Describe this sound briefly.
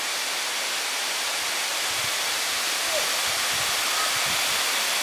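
Water rushing down a tiered waterfall's cascades.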